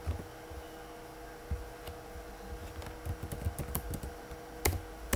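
Computer keyboard keys being typed: scattered keystrokes that get busier in the second half, with two sharper key presses near the end. A faint steady hum runs underneath.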